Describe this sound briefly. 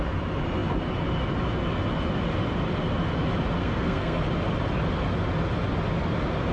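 Hypercar accelerating flat out at high speed, heard from the cabin: a loud, dense rumble of road and wind noise with a faint whine slowly rising in pitch.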